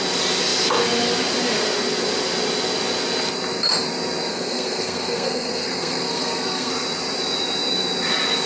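Two short knocks of ceramic being set down, about three seconds apart and the second the sharper: the upper porcelain cup seated into a tea-brewing machine's body and its lid put on. Underneath is a steady room hum with a faint high whine.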